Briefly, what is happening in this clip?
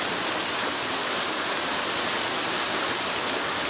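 Creek rapids: water rushing over a low rocky cascade in a steady, unbroken rush.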